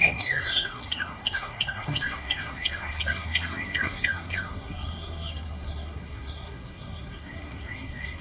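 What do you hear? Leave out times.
Backyard songbirds singing.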